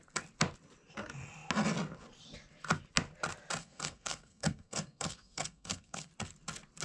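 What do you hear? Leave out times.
Knife chopping food on a cutting board.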